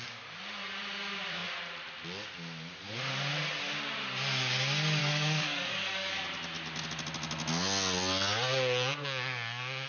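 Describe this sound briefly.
Enduro dirt bike engines revving up and down over and over as the riders work the throttle and shift gears through the woodland trail.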